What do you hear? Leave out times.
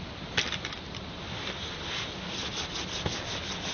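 Gear being unpacked from a canvas tote bag.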